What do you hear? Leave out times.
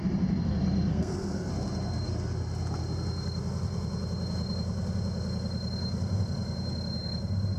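Chevrolet Camaro IROC-Z's V8 engine running at low speed as the car rolls slowly out of a driveway.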